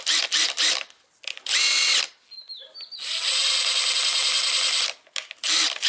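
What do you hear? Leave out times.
Makita cordless brushless drill driving a blind rivet adapter, run in short trigger pulls.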